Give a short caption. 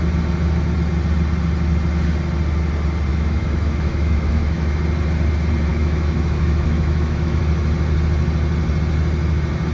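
Dennis Trident double-decker bus's diesel engine and Voith DIWA automatic gearbox, heard from inside the passenger saloon, running steadily under way at an even pitch, with a faint high whine over the engine.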